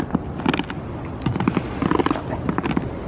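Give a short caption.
Goats biting and crunching treats taken from a hand: irregular bursts of sharp crunching clicks.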